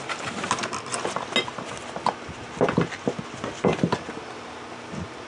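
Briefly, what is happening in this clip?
Hard craft items handled and set down on a tabletop.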